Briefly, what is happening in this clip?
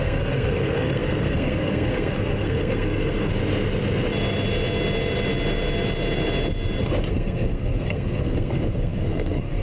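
Cockpit noise of a Pilatus PC-6 Turbo Porter's turboprop engine and propeller during a short mountain-strip landing: a loud, steady drone.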